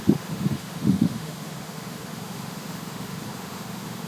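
A steady low hum, with a few short, brief sounds in the first second and a half.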